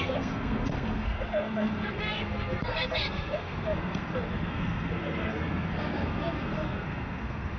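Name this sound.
children shouting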